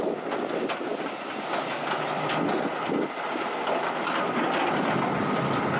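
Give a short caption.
Heavy truck going by, its trailers rattling and clanking over the road.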